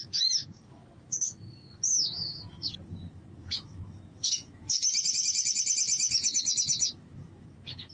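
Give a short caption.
Male olive-backed sunbird singing.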